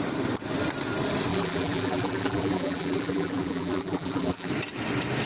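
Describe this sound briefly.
French fries deep-frying in wire baskets in large pots of hot oil: a steady, dense sizzle, with street traffic and voices in the background and a few sharp clicks of metal against metal.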